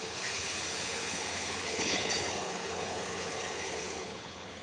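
Massey Ferguson 1035 tractor running steadily during the test of its repaired hydraulic pump, with two sharp clicks about two seconds in.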